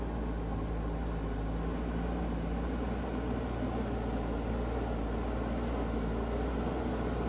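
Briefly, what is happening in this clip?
JCB backhoe loader's diesel engine running steadily as the machine works.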